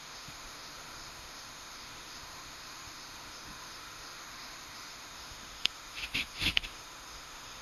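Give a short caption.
Insect chirping outdoors.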